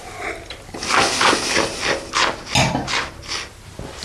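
A wine taster sipping wine and working it around the mouth: a string of short, soft slurps and swishes.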